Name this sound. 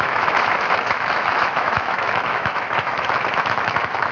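audience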